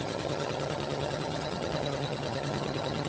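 A small engine idling steadily, with a fast, even beat.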